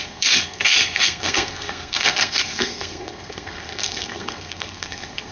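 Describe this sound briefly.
Paper sack of stucco plaster rustling and crinkling in several short bursts, with some scraping, as plaster powder is taken out by hand and sprinkled into a bowl of water.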